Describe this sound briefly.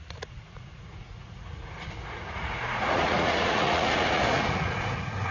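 KUJR Arjuna track-recording rail car passing through at about 95 km/h, its wheels running on the rails.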